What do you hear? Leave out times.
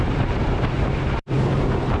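Speedboat engine running steadily under way, a low drone under heavy wind buffeting on the microphone.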